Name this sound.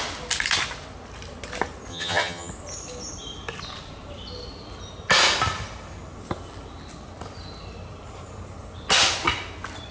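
knocks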